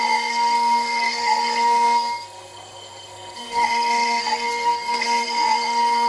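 CNC router milling a metal air-rifle part with a small end mill, giving a steady high-pitched cutting whine made of several tones. The cutting sound stops about two and a half seconds in and starts again about a second later.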